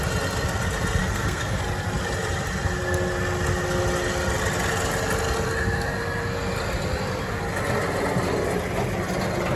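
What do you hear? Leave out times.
Electric winch on a car-hauler trailer running steadily under load as it pulls a car up the ramps, over a low steady hum.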